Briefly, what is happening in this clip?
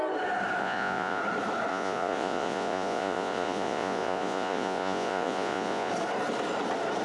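Amtrak passenger train of stainless-steel Amfleet coaches passing through at speed.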